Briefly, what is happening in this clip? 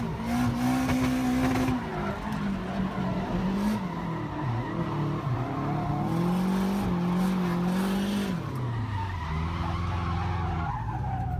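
Two Nissan S13 drift cars drifting in tandem: engines revving up and down with tyres squealing and skidding.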